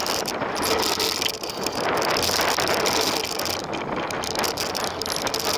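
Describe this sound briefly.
Cube LTD Race XT edition mountain bike riding fast down a dirt trail: tyres rolling over the dirt, with the bike rattling and knocking over the bumps.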